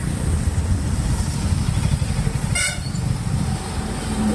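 Traffic on a flooded road: a loud, steady low engine rumble from a motorcycle and other vehicles passing close by, with a brief horn toot about three seconds in.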